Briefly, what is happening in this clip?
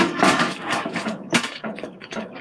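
Metal tongs and a metal food tray with a grill grate clattering as the tray is pulled out of the air fryer oven and set down on the counter.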